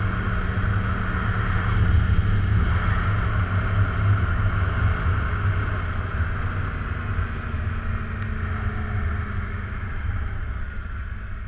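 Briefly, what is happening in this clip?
2014 Yamaha R1's inline-four sport-bike engine running on the move with wind rush, the engine new and in its break-in period.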